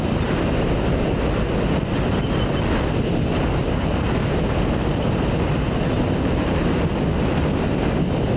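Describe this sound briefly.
Steady wind rush and engine drone of a BMW F650GS motorcycle riding along at a constant speed.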